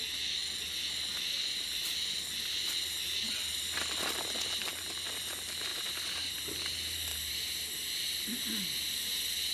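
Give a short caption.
Clinks of a glass oil bottle and a spice shaker being handled on a metal camp table.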